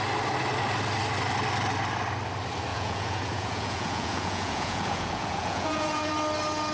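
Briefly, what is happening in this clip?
Diesel locomotive hauling a commuter train, its engine running with a steady low drone that grows louder as the train approaches.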